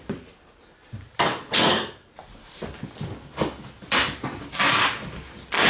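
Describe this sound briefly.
A cardboard shipping box being opened by hand: a series of short ripping and scraping sounds as packing tape and flaps are torn open.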